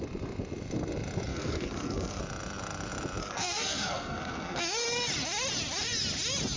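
Modified JL21 big-block .21 nitro engine of an OFNA Hyper 10SC RC short-course truck, running with a faint steady note and then revving hard: one short high-pitched rev a little past halfway, then a longer run of rising and falling revs for nearly two seconds as the truck accelerates.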